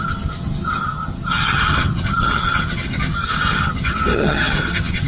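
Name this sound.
pencil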